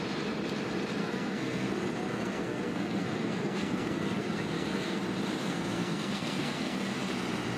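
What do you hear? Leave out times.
Small engine of a mini car running steadily as the car drives along, its pitch drifting slowly up and down.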